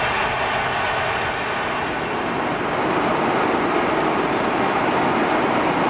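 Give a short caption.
Steady cabin noise of an Airbus A340-600 in flight.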